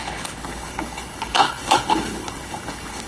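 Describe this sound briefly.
A stainless steel pot of jute leaves (saluyot) simmering on a gas stove, with a steady bubbling hiss.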